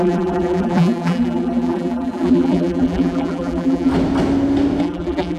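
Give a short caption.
JR 115-series electric multiple unit pulling out and accelerating.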